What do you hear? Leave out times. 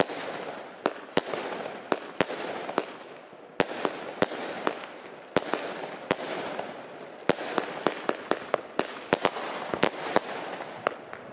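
Weco Black Ice multi-tube fireworks battery firing: a fast, unbroken stream of shots and crackling.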